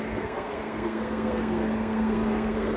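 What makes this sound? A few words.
machine hum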